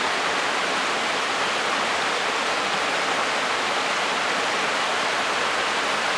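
Shallow mountain stream running over stones: a steady, even rush of water.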